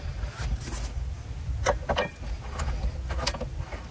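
A few sharp clicks and clinks of hand tools (pliers and a screwdriver) working on wire connections and terminals, the loudest about two seconds in, over a low steady rumble.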